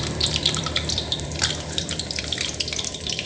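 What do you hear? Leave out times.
Snow sausages frying in a little oil in a wok, the oil sizzling with a dense steady crackle.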